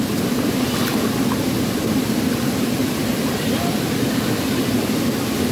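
Steady rush of waterfall water pouring and churning through a rock pool, with a single light click about half a second in.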